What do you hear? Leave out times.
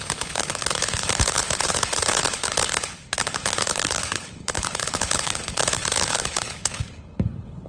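Ground fountain firework spraying sparks with a dense, rapid crackle.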